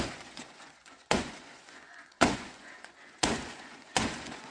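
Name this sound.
machete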